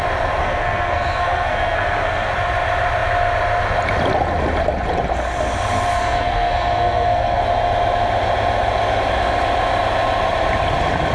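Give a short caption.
Steady machinery hum picked up underwater.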